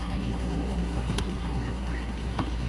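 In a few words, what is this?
outboard motor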